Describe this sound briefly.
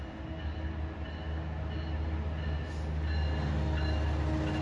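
Metrolink Siemens Charger SC-44 diesel locomotive pulling a train of bilevel coaches into a station.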